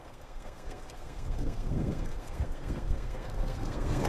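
A car approaching along the street, its engine and tyre noise growing steadily louder, with wind buffeting the microphone in irregular low thumps.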